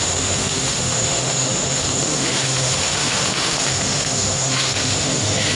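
Leaves and brush rustling in short spells as someone pushes through dense forest undergrowth, over a steady high-pitched insect drone.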